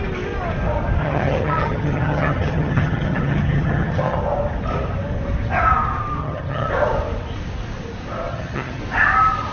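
A dog barking a few times, with short barks about five and a half, six and a half and nine seconds in, over street noise and voices.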